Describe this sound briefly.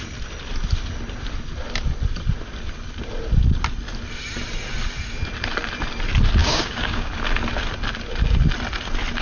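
Mountain bike riding over a dirt trail on knobby Michelin Wild Enduro tyres: a steady rush of tyre and wind noise with scattered low thumps from bumps in the trail.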